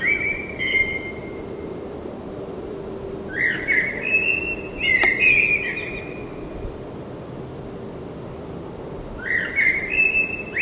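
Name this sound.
blackbird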